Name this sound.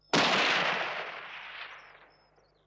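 gunshot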